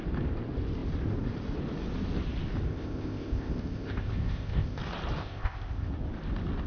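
Wind buffeting the action camera's microphone during a ski descent, a loud, steady low rumble, with the hiss of skis sliding on groomed snow swelling every few seconds.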